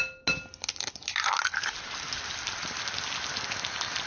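An egg being cracked and fried: two sharp taps of the shell against a pan, the first one ringing, then crackling and crunching as the shell breaks. It is followed by a steady sizzle of the egg frying in the hot pan.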